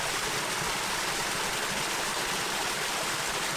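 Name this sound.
running water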